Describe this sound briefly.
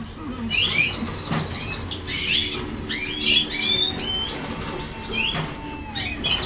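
Several colour canaries singing and calling at once: a continuous high warbling of chirps and whistles.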